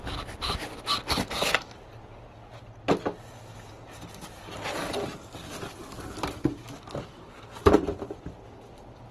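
Cardboard box and cardboard packing inserts rubbing and scraping as a boxed sump pump is unpacked by hand, with a few sharp knocks.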